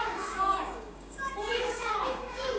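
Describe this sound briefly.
Young children's voices speaking, several at once, high-pitched and continuous.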